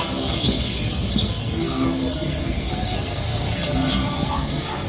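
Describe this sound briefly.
Wild birds chirping and trilling in high, quick phrases.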